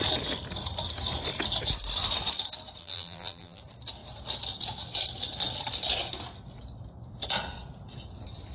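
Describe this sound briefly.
Fourteen-gauge steel wire being unreeled from a plastic spool and pulled along, with a scraping, rattling hiss and many small ticks of wire and spool.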